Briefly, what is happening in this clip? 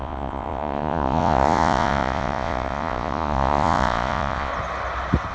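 Road traffic passing on a highway.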